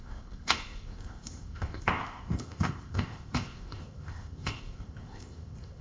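Close-up chewing of a bite of vegan sushi: soft, irregular wet mouth clicks, with two sharper clicks about a second and two seconds in, the second the loudest.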